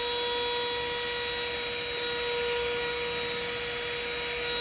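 Woscher 578 12-volt handheld car vacuum cleaner running steadily: a high, even motor whine over a rush of air as the hose nozzle sucks dust and grit from a car floor mat.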